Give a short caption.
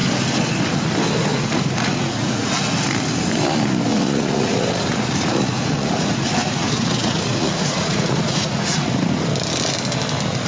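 Many motocross bikes' engines running together in a dense, steady din as a large field of dirt bikes rides off in a mass start.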